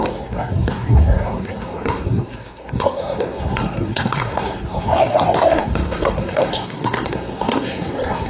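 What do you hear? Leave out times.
Pickleball play: sharp, irregular pops of paddles hitting a plastic pickleball and the ball bouncing on the hard court, with indistinct voices in the background.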